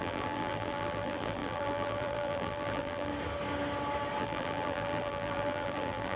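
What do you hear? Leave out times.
Freight train passing close: diesel-electric locomotives working under load on an upgrade, a steady high whine laid over the rumble of the engines and of the freight cars rolling by.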